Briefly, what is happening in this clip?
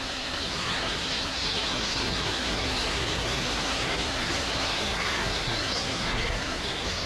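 Outdoor forest ambience.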